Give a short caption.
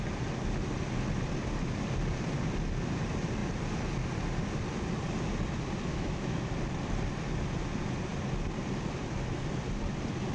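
Interior road noise of a four-wheel-drive vehicle driving on a wet road.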